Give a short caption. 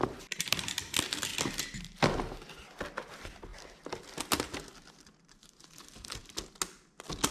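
Plastic wrapping crinkling and cardboard packaging rustling as engine gaskets are unpacked by hand, with a few knocks. It comes in three spells.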